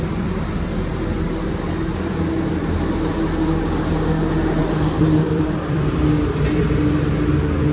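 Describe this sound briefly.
Street traffic.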